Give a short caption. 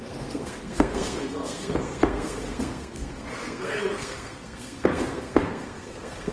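Punches and kicks landing and bare feet thudding on the canvas in an MMA cage fight: sharp, irregular smacks and thumps, several in quick succession at times. Shouting voices of corner men and spectators run beneath them.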